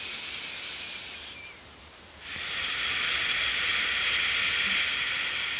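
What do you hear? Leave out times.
A woman breathing slowly and audibly into a close headset microphone.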